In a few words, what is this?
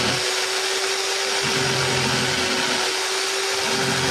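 electric drill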